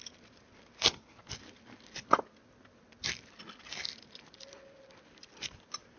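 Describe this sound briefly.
Thin wires being handled and pressed into plastic mounting clips on an LED profile rail: scattered small clicks, taps and scrapes at irregular moments.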